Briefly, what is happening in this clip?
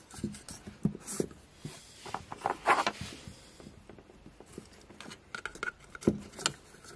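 Hands fitting a gauge and its pod onto a plastic car dashboard: irregular small clicks, taps and light scraping.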